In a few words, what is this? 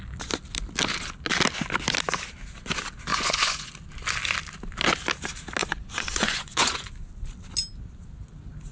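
crunching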